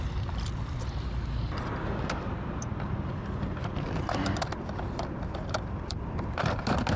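Scattered clicks and knocks of gear being handled on a kayak, with a burst of louder clatter about six and a half seconds in, over a low steady rumble.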